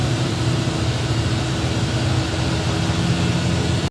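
Dump truck's diesel engine running steadily, heard from inside the cab: a continuous low drone with a faint steady whine above it.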